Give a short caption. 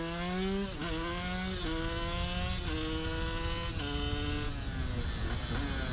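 Sherco 125cc two-stroke supermoto engine heard from the rider's position. It runs at a steady cruise for the first part.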